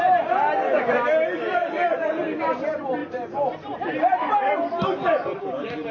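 Several men shouting and calling out over one another, loud and continuous, as the players call during open play on a football pitch.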